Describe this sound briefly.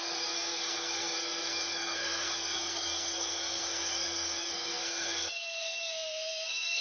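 Circular saw running as it cuts along a plywood fence through a quarter-inch luan plywood sheet, together with the steady noise of a dust-extraction vacuum on the saw's hose.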